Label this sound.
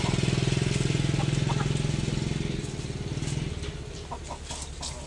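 engine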